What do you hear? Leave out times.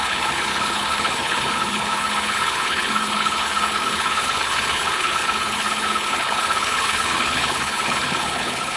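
1972 Elna Supermatic SU 62C sewing machine running steadily at speed while darning freehand. Its motor whine dips slightly in pitch and recovers a few times.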